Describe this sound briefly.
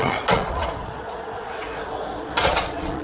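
Metal kitchen tongs clacking and scraping against a wire rack and metal sheet pan while pulling apart roast pork shoulder.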